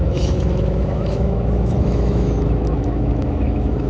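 Steady low hum of a distant engine, its pitch drifting slightly upward, with scattered faint high clicks.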